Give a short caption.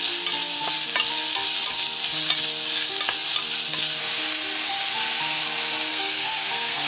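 Julienned carrot sizzling in hot sesame oil in an enamelled pot as it is stir-fried with a wooden spatula.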